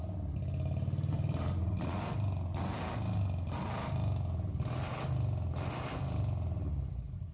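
Mitsubishi Colt T120 pickup's four-cylinder engine running through its open exhaust pipes with the muffler tips off, revved in short repeated blips. It drops back toward idle near the end.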